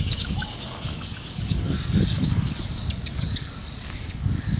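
Birds chirping in a few short, high notes over a continuous low rumble.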